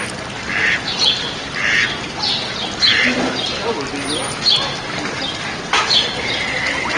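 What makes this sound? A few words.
duck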